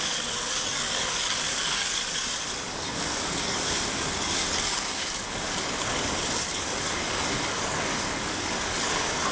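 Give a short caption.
A high-pressure water jet spraying from a hose, a steady loud hiss, with an engine running underneath.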